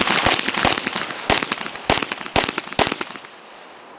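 Handgun firing a rapid string of shots at practice targets, fast for the first second, then slowing to spaced singles and pairs. The last shots come about three seconds in.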